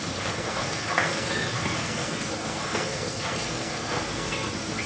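Kitchen tap running steadily into a stainless steel sink, an even rushing of water.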